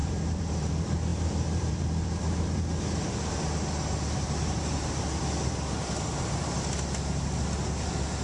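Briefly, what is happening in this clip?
Cabin drone of a 1960 Cessna 210's propeller and six-cylinder Continental engine on final approach.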